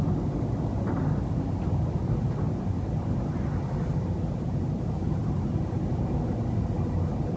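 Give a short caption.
Steady low background rumble, room tone, with a few faint brief scuffs scattered through it.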